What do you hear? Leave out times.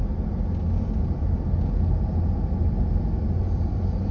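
A car's cabin road noise while driving on a paved highway: a steady, low rumble of tyres and engine with no changes in pace.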